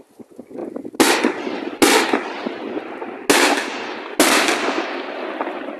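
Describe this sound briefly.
Fireworks going off: a few short bursts of fizzing noise.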